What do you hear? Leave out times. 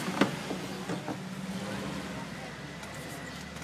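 Engines of an ambulance and a police pickup driving away.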